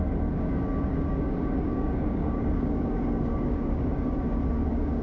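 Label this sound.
diesel locomotive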